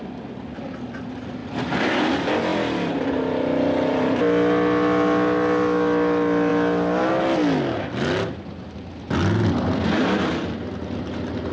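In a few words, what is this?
car engine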